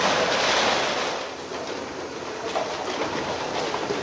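Brick masonry and timber crashing down as a high-reach demolition excavator pulls apart a building wall, loudest in the first second and a half, followed by rubble clattering and settling. A steady diesel engine hum runs underneath.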